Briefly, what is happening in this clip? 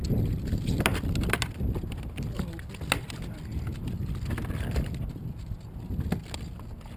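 Wind rushing over the microphone, with a few sharp knocks and clicks as a landed fish, the rod and the reel are handled on a plastic sit-on-top kayak.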